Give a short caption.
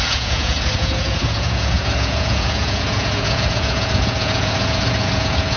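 Natural-gas engine generator set running steadily soon after start-up, in warm-up mode.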